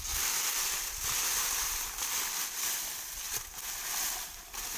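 Dry bamboo leaf litter rustling and crackling as it is swept and scraped aside by a gloved hand and a long knife, clearing the ground to dig for bamboo shoots. The rustling comes in uneven surges, loudest in the first two seconds.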